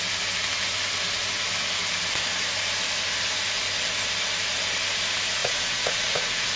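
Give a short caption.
Hot oil sizzling steadily in a dark metal karahi, over a low steady hum.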